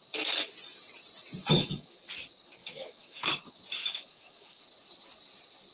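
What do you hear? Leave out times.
A few sharp clicks and knocks of a paintbrush and painting things being handled and set down on the palette table.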